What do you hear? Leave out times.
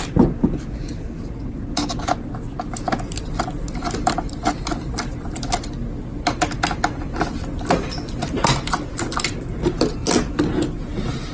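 Small metal clicks and ticks of a pocket-knife screwdriver blade turning out the hard-drive screws on the underside of a Dell Precision M4600 laptop.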